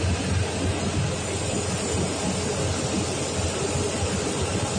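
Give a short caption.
Boeing 787 airliner's turbofan engines running at taxi power as it rolls past: a steady rumbling jet noise with a thin steady whine over it.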